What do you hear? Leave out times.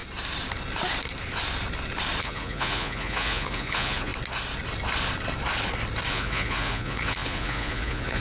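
Toddler chewing crunchy food.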